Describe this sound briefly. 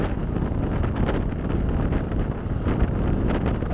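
Passenger train running at speed: a steady rumble and rush of air, with wind buffeting the microphone.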